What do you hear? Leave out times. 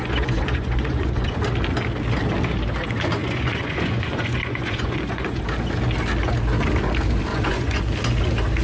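Progear electric trike with a 36 V front hub motor riding along the trail towing a homemade camper: a steady mechanical whirr and low hum with many small clicks and rattles.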